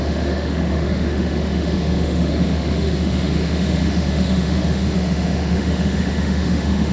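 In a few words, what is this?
turboprop aircraft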